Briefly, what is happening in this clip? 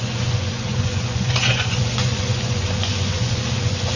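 Manathakkali berries and spices sizzling in oil in a kadai.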